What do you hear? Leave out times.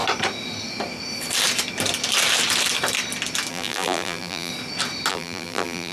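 Nuts being hand-threaded onto the steel bolts of a small wooden clamp press: scattered light metallic clicks and taps.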